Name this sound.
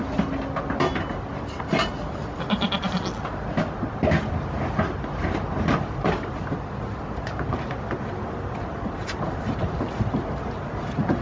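goat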